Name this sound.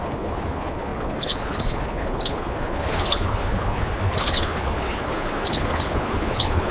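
bird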